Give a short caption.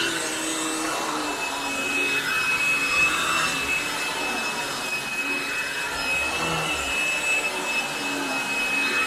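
Upright vacuum cleaner running as it is pushed over carpet: a steady motor whine, with a few sharp clicks along the way.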